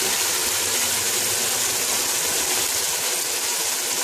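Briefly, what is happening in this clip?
Boneless chicken in a thick tomato masala sizzling steadily in a non-stick pot on the stove, stirred with a slotted spatula; the curry is almost cooked through.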